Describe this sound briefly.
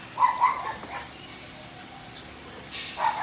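Two small dogs, a miniature schnauzer and a dark short-haired dog, play-wrestling and giving short yips and barks in brief clusters.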